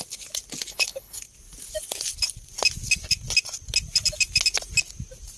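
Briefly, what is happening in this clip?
Digging and scraping in soil at a small hole, with many short sharp clicks and crunches of dirt and stones.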